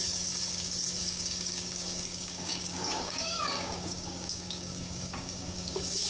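Chopped garlic sizzling steadily in hot mustard oil in a metal pot. The sizzle swells about six seconds in as a spatula stirs it.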